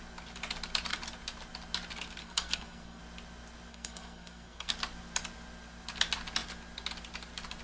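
Typing on a computer keyboard: irregular bursts of keystrokes, with a steady low hum underneath.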